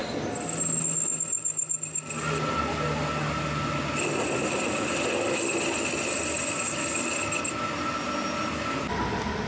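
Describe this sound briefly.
Metal lathe turning a steel rear-axle flange while the carbide tool bit faces it, the cut giving off high, steady squealing tones over the machine's running noise.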